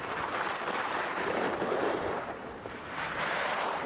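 Skis sliding and scraping over packed snow on a downhill run: a loud, rough crackling hiss that swells and eases a few times.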